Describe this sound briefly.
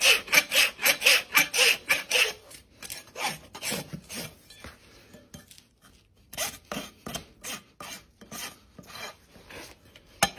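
Farrier's hoof rasp filing a horse's hoof, scraping the horn level in quick back-and-forth strokes.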